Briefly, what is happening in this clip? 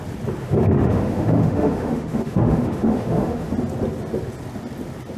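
Thunderclaps over steady rain.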